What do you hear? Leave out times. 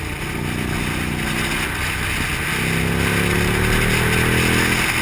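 Motorcycle engine running under load.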